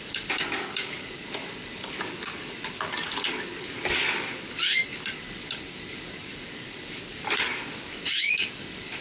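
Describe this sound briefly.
Pet canaries in a cage giving short chirping call notes, a few sweeping quickly in pitch, with small clicks and taps between them.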